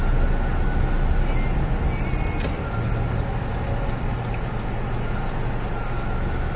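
Honda car heard from inside the cabin while driving: steady engine and road rumble, with a low steady hum coming up about two and a half seconds in.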